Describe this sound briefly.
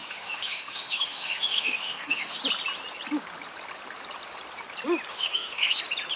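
Wild birds chirping and calling again and again over a high insect buzz that comes and goes, with a few brief low mouth sounds from people eating.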